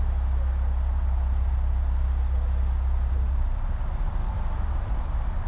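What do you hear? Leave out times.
Car moving slowly, a steady low rumble of engine and tyres heard from inside the cabin.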